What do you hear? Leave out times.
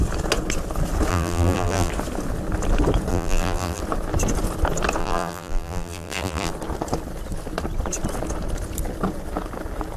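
Enduro mountain bike riding down rocky singletrack: tyres crunching over loose stones, with a constant rattle and clatter of the bike over the bumps.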